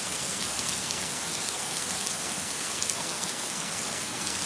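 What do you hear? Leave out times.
Steady rain falling: an even, unbroken hiss, with occasional sharper ticks of single drops.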